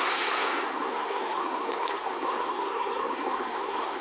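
A cast net slaps down on the river surface with a splash right at the start, dying away within a second. Then a steady wash of water noise.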